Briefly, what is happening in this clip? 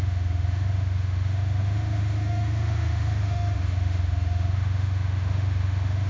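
Side-by-side UTV's engine running steadily while driving a dirt trail, heard from inside the open cab as a loud, even low drone with a faint steady whine above it.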